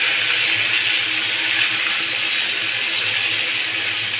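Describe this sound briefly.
Chicken pieces frying in a pan of hot oil: a steady sizzle.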